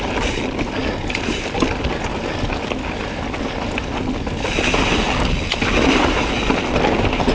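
Wind rushing over the microphone while a Santa Cruz Tallboy mountain bike rolls over a rocky trail, with tyre and trail noise and scattered small clicks and rattles from the bike.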